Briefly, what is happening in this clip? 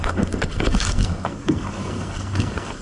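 Handling noise aboard a small fishing boat.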